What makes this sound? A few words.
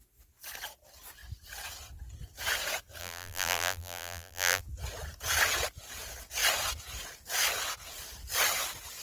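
ice saw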